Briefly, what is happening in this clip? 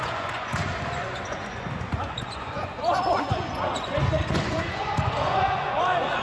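Indoor volleyball play: sharp smacks and thuds of the ball being hit and dropping on the court at irregular moments, with several players' voices calling and chatting.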